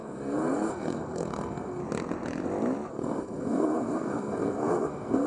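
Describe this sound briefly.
Motorcycle engine revving up and down over and over as it is ridden, with a few sharp clicks or knocks.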